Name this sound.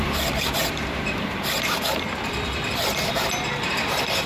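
file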